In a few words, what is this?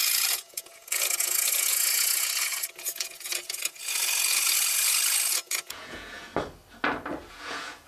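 circular saw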